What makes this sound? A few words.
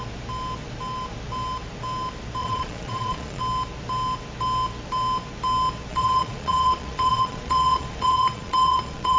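alarm clock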